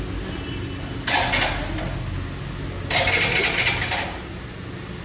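Bajaj CT 125X's electric starter cranking the 125 cc engine in two short bursts, about a second apart, and the engine doesn't fire: the tank is nearly out of petrol.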